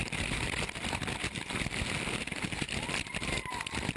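Rushing white water in a canyon stream, splashing and sloshing right against the camera, with a dense run of irregular knocks and rumble from water striking the camera housing.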